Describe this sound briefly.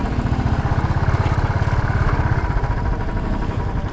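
Royal Enfield single-cylinder motorcycle engine running steadily at low revs while riding over a rough dirt track, heard from the rider's seat, with wind and road noise.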